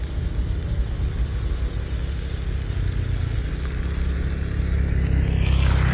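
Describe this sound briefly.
Boeing 787 jet engines at take-off power during the take-off roll.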